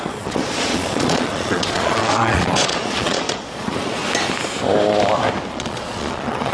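Crackling rustle of hands pressing and dragging over bare skin and clothing during a deep tissue massage of the hip and upper leg, as the client shifts on the padded mat. Short vocal sounds from the client come about four and a half seconds in and again near the end.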